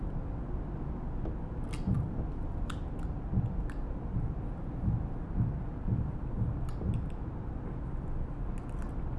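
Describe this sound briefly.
Thick dried paint being cut and peeled off a mixing spoon with a small blade: scattered sharp clicks and crackles at irregular moments over a steady low room hum.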